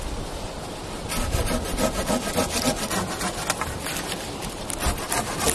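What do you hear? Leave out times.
Small folding hand saw cutting through a wooden pole.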